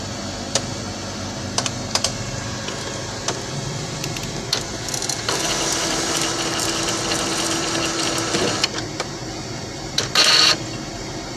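Epson T60 inkjet printer mechanism at work: scattered clicks, then a steady motor whirr for about three seconds from the middle, and a short louder rattle near the end.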